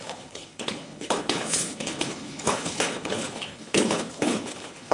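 Hollow plastic ball pit balls knocking and clattering against each other and the floor, in irregular light taps with short rustling stretches between them.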